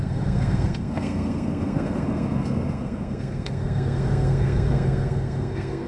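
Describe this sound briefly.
Olive oil poured from a bottle into a small stainless-steel pan, with scattered clinks and knocks of metal cookware and utensils.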